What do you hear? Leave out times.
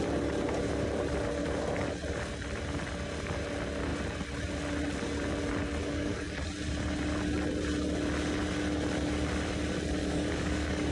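Outboard motor running steadily at high speed as the boat crosses open water, a continuous engine drone over the rush of wind and water.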